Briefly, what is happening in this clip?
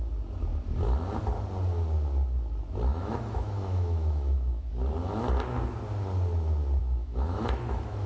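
Audi S3's turbocharged 2.0-litre four-cylinder revved repeatedly while standing still, through an ARMYTRIX valved aftermarket exhaust.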